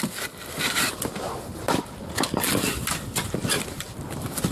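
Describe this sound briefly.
Two-stroke chainsaw running at high revs and cutting through a log.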